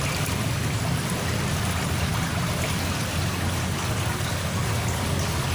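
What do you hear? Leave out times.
A small, murky stream flowing steadily.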